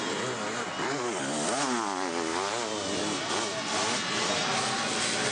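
Sidecar motocross outfit engines racing, revving up and down with several quick rises and falls in pitch about a second to two and a half seconds in.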